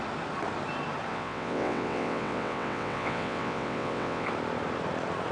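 Steady outdoor background noise of road traffic, with a few short sharp clicks scattered through it, the loudest near the end.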